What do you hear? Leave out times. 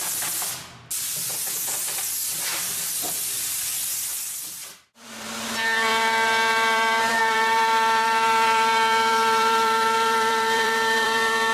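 Workshop power tools, one after another.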